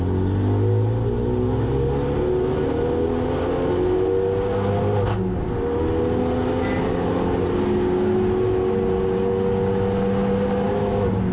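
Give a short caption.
Renault Mégane 3 RS's turbocharged four-cylinder engine accelerating, heard from inside the stripped, roll-caged cabin over road and tyre noise.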